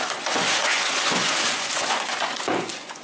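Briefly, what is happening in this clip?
Clear plastic bag crinkling and rustling in irregular crackles as it is pulled off a printer.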